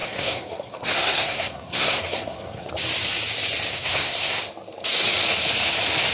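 Aluminium foil crinkling as it is crumpled and pressed down over a cooking pot, in several bursts with short pauses between them.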